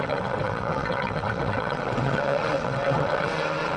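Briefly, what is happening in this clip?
Autocross race car's engine heard from inside the cabin.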